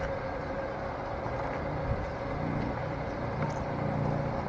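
The electric motor and gearbox of an RC scale crawler whining steadily as it drives slowly, pulling a loaded boat trailer.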